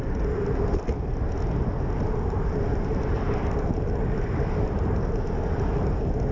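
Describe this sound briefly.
Wind rushing over the camera microphone while riding an e-bike, with a steady, slightly wavering whine from the e-bike's motor running at cruising speed.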